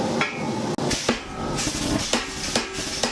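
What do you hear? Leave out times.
DIY pneumatic power hammer with a 70 lb solid steel head, striking a red-hot steel bar held in a spring swage tool in a fast, continuous run of blows, some louder than others.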